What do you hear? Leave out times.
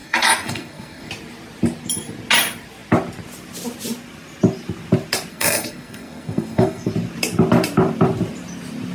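Steel tyre levers prying a knobby tyre off a rusty spoked motorcycle rim.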